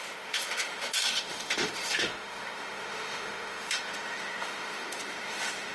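Aluminium window-frame profiles knocking and clinking against each other and the workbench as a frame is fitted together: a quick cluster of sharp metallic knocks, then one more about three and a half seconds in.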